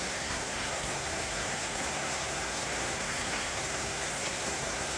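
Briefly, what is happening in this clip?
Hail falling steadily.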